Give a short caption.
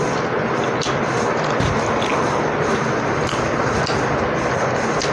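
A hand squishing and mixing pakhala, cooked rice soaked in water, in a steel pot.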